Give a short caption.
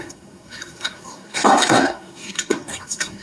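Stainless steel bowl knocking and clattering irregularly against the counter as soft dough is kneaded by hand in it, with a few louder clanks among the lighter knocks.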